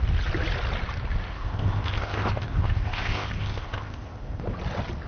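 Wind buffeting the microphone in a steady low rumble, with small waves lapping and splashing in the stony shallows.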